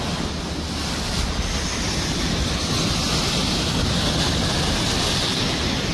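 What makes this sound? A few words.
ocean waves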